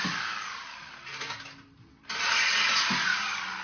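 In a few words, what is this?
power tool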